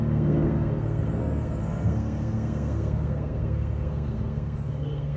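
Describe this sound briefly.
Outdoor background.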